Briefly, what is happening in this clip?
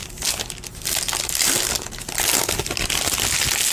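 Foil wrappers of trading-card packs crinkling as the packs are handled and opened.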